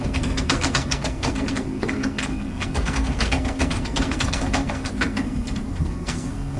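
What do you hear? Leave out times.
Typing on a computer keyboard in quick runs of keystrokes.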